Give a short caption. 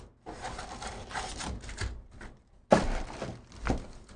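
A cardboard hobby box of foil-wrapped trading card packs being opened and emptied: cardboard scraping and packs sliding and crinkling against each other in irregular rustles.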